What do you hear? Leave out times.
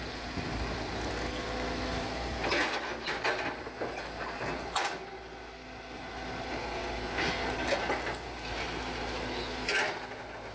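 Hitachi crawler excavator's diesel engine running steadily under load while the bucket tears a small, firmly rooted oil palm out of the ground. Several clusters of sharp cracking and snapping from roots and fronds breaking.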